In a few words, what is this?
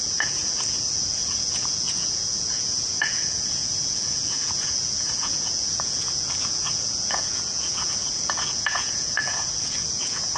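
mortar and pestle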